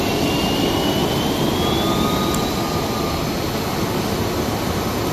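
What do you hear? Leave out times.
Jet airliner engines running on an airport ramp, a steady rushing noise.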